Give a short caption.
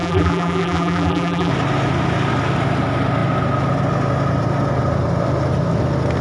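Tractor-powered wheat thresher running steadily while wheat sheaves are fed in: the Massey Ferguson 260's diesel engine drones under load, with a constant higher whine from the spinning threshing drum.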